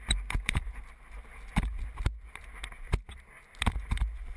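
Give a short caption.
Mountain bike ridden fast down a rough dirt trail: wind buffets the helmet-mounted microphone, with frequent sharp knocks and rattles as the bike hits bumps, roots and jump landings.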